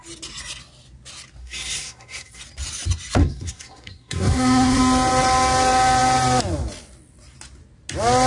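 Handling noise first: rubbing and a few clicks from hands on the foam hull. About halfway through, a small DC hobby motor with a plastic propeller spins up to a steady whine, holds for about two seconds, and winds down. It spins up again near the end.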